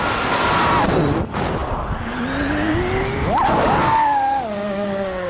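FPV quadcopter's brushless motors and propellers whining, picked up by the onboard action camera. The pitch rises and falls with throttle: a dip as the throttle is cut about a second in, a rising whine as it climbs, then a slowly falling pitch.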